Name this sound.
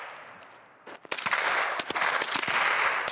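rifle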